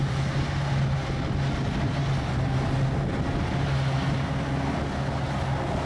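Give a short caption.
Claas Jaguar forage harvester chopping grass, its large diesel engine and chopper drum running with a steady heavy drone, alongside a tractor pulling the silage trailer.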